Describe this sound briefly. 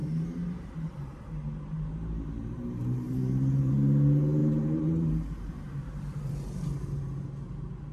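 Car in city traffic heard from inside: a low steady hum while stopped.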